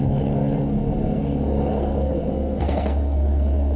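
A short burst of rapid clicking shots from an airsoft gun, about three seconds in, over a steady low rumble.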